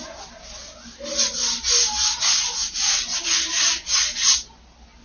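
Charcoal rubbed across sketchbook paper in quick back-and-forth strokes, a dry scratchy hiss about three or four strokes a second, starting about a second in and stopping suddenly near the end.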